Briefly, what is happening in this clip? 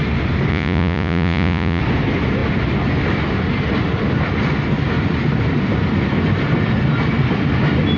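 Two passenger trains running side by side at speed, heard from the doorway of one of the moving coaches: a steady, loud rumble and clatter of wheels on rails.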